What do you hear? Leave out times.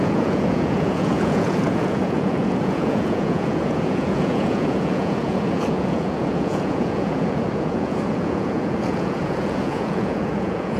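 Ocean surf breaking and washing in the shallows, a steady rushing noise.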